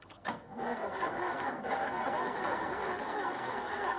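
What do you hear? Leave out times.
A run of separate clicks and knocks.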